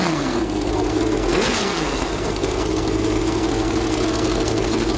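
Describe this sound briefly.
Homemade Aardema-Braun 60-degree V12 racing engine running on a test stand through open headers, freshly rebuilt with new pistons.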